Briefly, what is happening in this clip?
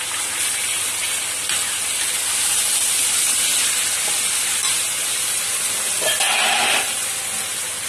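Jackfruit pieces sizzling in hot mustard-oil masala in a kadhai while being stirred with a perforated metal spatula.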